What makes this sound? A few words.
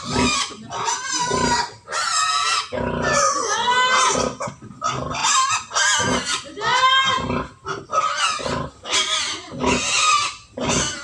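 pig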